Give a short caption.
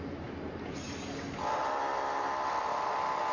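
Construction site noise: heavy machinery running steadily.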